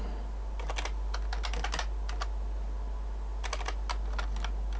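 Computer keyboard being typed on in short bursts of clicking keystrokes, a few keys at a time with a pause in the middle, over a steady low hum.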